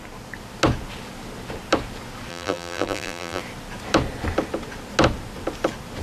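Light, irregularly spaced clicks and taps, a dozen or more, as a fingertip presses a folded tissue over a water-slide decal on a plastic motorcycle fairing panel. The louder clicks come about a second in and about five seconds in.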